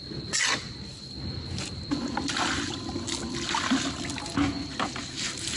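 Wet scraping and squishing of freshly ground chive-flower paste being scooped with a spatula and brushed across stone, with a sharp scrape about half a second in and a knock about four and a half seconds in.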